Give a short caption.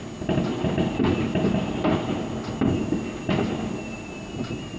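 Distant New Year's Eve fireworks and firecrackers.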